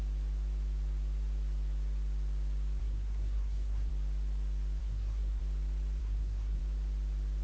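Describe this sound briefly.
Steady electrical mains hum: a low, unchanging buzz with a row of fainter overtones above it.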